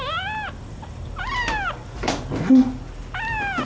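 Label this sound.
kitten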